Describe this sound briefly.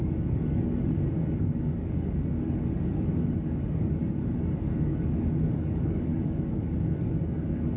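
Steady cabin noise of a Boeing 737-800 in climb: the low drone of its CFM56-7B turbofan engines and rushing airflow, with a faint steady hum and no changes.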